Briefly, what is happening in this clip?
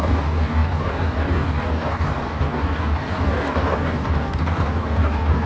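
Car driving through rain on a wet road: a steady low rumble of engine and tyres under an even hiss of rain and road spray.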